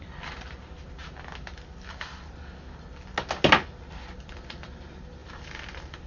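Hands handling hair and a hair topper on the head: faint rustling and soft clicks, with a louder brief cluster of clicks about halfway through. A steady low hum runs underneath.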